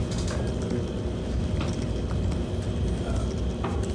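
Room background noise: a low, steady rumble with a few faint, scattered clicks.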